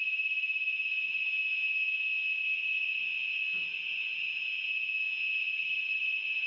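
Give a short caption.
Steady, high-pitched whistling hiss of oxygen escaping through the valves and fittings at the rear of a liquid oxygen tank trailer as it is unloaded. A few faint knocks come through underneath.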